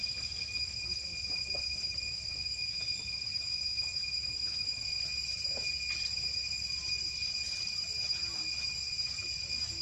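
Insects droning steadily in high, unbroken tones, with a few faint clicks.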